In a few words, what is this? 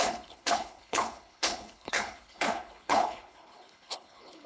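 knocking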